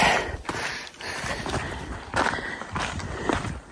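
A hiker's footsteps on a forest trail, faint, with a few scattered sharp taps.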